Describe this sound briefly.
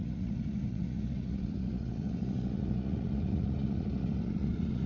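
Vehicle engine running steadily.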